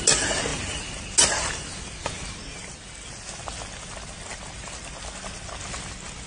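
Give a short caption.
Metal spatula knocking against a steel kadai while stirring curry.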